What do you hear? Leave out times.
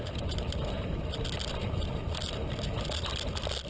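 Felt carbon 29er mountain bike ridden fast on a dirt trail. Tyre and wind noise makes a steady rush, with many small clicks and knocks as the bike rattles over the ground.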